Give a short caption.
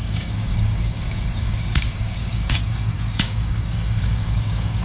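Irregular sharp knocks and chops of a small metal spade striking into dry, grassy ground, a few at a time with pauses between, over a steady high-pitched whine and a low rumble.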